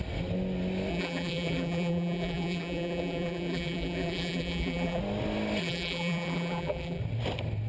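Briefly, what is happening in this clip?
Car engine working hard through an autocross run.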